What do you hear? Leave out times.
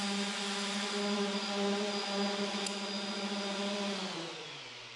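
Scattered knocks and short noisy bursts.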